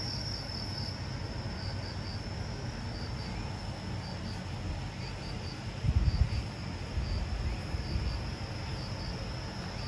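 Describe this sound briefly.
Outdoor insects singing.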